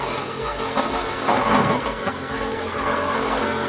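Handheld cordless power tool running in one long steady run while working bolts on the car's front end.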